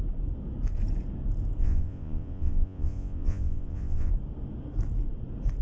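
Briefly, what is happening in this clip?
Car driving at steady road speed, heard from inside the cabin: a continuous low rumble of engine and tyres on the road, with scattered short clicks and knocks.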